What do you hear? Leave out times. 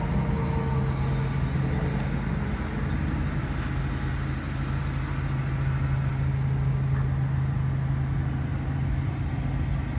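A steady low mechanical hum, unchanging throughout.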